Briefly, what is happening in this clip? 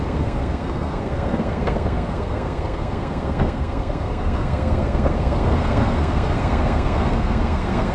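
A vehicle driving.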